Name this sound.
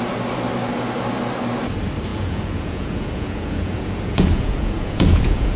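knock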